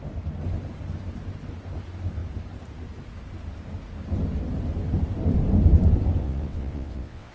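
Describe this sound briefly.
Steady rain hissing throughout.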